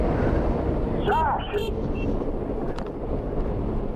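Wind buffeting the microphone of an electric bike ride, with steady rumbling road noise, a short laugh about a second in and a single click near the end.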